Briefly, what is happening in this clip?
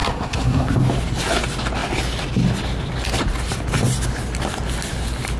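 Clear plastic pocket pages of a mini card binder rustling and crinkling as a trading card is slid into a pocket and the pages are handled, with scattered light taps and clicks.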